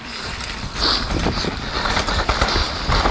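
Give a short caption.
Mountain bike riding down a dirt jump line: tyres rumbling on the trail and wind buffeting the camera microphone, with scattered knocks and rattles from the bike.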